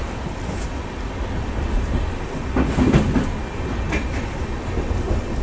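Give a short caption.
Steady low rumble of a double-decker railway coach running on the track, heard from inside the carriage.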